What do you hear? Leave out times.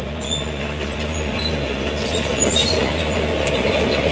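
Komatsu crawler bulldozer working: a steady diesel engine hum with the metallic clatter and clicking of its steel tracks. The low hum drops out briefly a few times.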